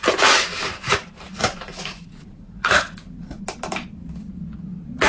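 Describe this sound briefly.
Hands opening a cardboard phone-case box.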